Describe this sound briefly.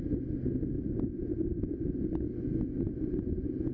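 Street go-kart's small engine running steadily while driving, under heavy wind rumble on the microphone. The level stays even throughout, with no changes in pace.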